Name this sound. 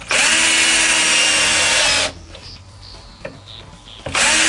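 cordless drill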